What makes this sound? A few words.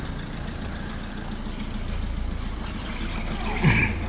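insect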